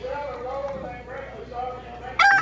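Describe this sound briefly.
Chickens clucking in a busy run of short calls.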